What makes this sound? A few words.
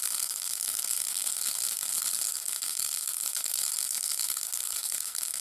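firework fountain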